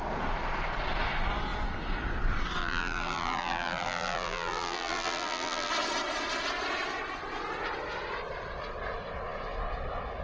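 Turbine engine of a BVM Renegade model jet, an EvoJet 220, running in flight as the jet passes by. It is a steady jet rush with a phasing tone that sweeps down and then back up during the pass, loudest about two and a half seconds in.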